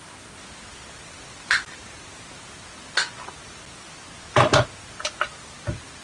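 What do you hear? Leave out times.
Handheld corner-rounder paper punch snapping through the corners of a foiled card.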